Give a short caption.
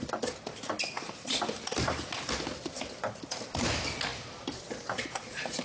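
Table tennis rallies: the celluloid ball clicking off the players' bats and the table in quick, irregular strikes.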